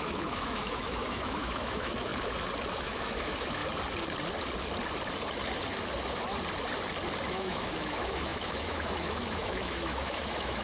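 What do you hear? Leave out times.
Steady running, trickling water in a shallow pond.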